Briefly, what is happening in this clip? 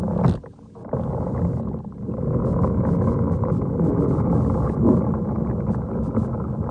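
Continuous low, muffled rumble of water heard underwater as a manual pool vacuum head with its suction hose is worked across the pool floor.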